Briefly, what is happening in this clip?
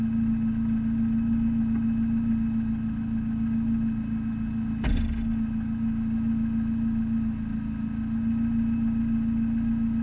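Neon race car's four-cylinder engine idling steadily, heard from inside the cabin of the stationary car.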